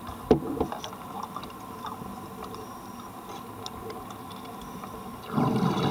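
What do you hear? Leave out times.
Underwater ambience on a wreck dive: a steady low hiss with scattered faint clicks and taps.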